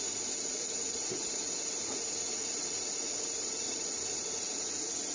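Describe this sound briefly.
Muller Martini Panda clamp binder and gatherer line running.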